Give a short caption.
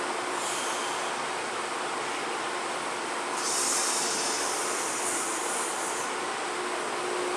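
Steady rushing room noise.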